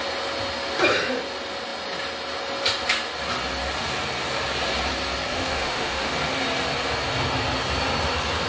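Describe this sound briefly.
Dyson DC25 Animal upright vacuum cleaner running with a steady whine.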